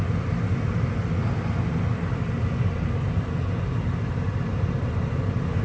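Steady low rumble of a running car heard from inside its cabin.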